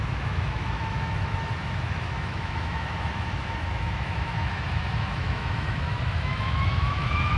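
Boeing 777's twin turbofan engines running with a deep rumble. A whine climbs in pitch from about six seconds in and the sound grows louder as the engines spool up for the takeoff roll.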